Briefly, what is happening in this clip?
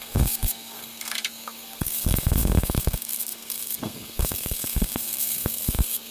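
MIG welder laying short stop-and-start welds on a steel car body panel.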